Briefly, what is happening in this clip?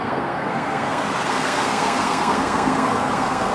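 Surf washing against a seawall.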